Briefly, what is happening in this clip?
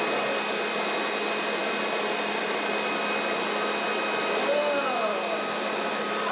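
Large handheld leaf blower running at full speed, a steady loud rush of air with a high whine.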